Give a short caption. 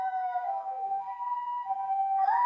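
Toy poodle howling along with an ambulance siren: three long howls, each sliding slowly down in pitch.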